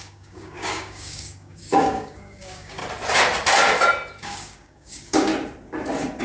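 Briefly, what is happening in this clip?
Straw broom and plastic bucket being handled on a tiled floor.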